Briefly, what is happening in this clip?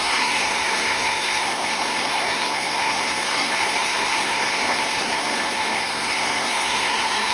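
Handheld hair dryer running steadily, an even blowing rush with a faint hum in it, as it dries wet ink on rice paper.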